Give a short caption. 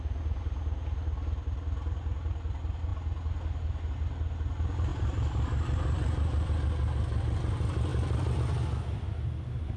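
British Rail Class 207 'Thumper' diesel-electric multiple unit running under power.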